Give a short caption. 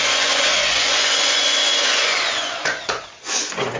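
Electric hand mixer running steadily in a bowl of butter, sugar and flour, working them into fine streusel crumbs.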